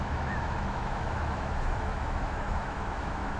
small omni microphones through open motel window